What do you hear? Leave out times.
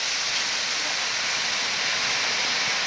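Steady hiss and wash of small surf breaking and running up a sandy beach, swelling slightly now and then.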